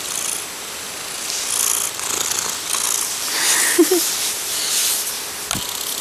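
Tabby-and-white house cat purring while it rubs against the camera, its fur brushing over the microphone. A brief pitched squeak comes about four seconds in, and one sharp knock near the end.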